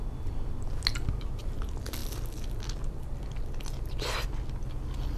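Close-miked eating: crisp crunching and chewing, with a longer crunchy bite into a battered, sauced fried piece about four seconds in, over a steady low hum.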